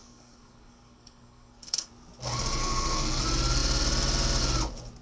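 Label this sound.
sewing machine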